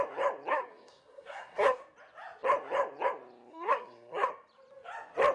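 A dog barking repeatedly, in quick runs of two or three sharp barks about a third of a second apart, with short pauses between runs.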